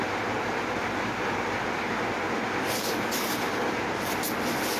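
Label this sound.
washing machine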